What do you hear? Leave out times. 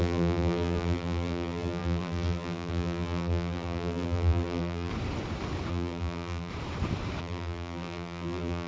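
Thunderstorm.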